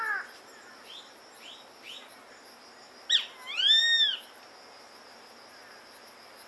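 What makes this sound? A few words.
grey-faced buzzard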